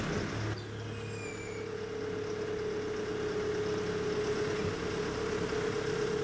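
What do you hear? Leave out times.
Genie GTH-844 telehandler's diesel engine running as the machine drives up to a flatbed trailer.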